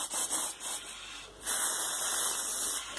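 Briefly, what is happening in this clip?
Aerosol can of temporary hair colour spray hissing in several short spurts.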